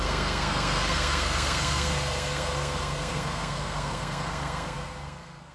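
Deutz-Fahr 8280 TTV tractor's six-cylinder diesel engine running as the tractor drives over and away, a loud, pulsing low rumble that fades near the end.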